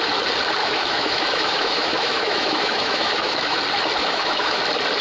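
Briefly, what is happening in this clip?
Shallow woodland stream running over stones with a small cascade upstream.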